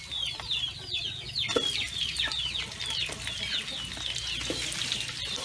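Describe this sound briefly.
Metal spatula stirring and scraping onion and carrot sizzling in oil in a wok, with a few sharp clinks of the spatula against the pan.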